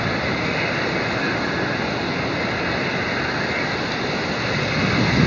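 Steam locomotive approaching in the distance: a steady rumble under wind on the microphone, growing louder over the last second or so.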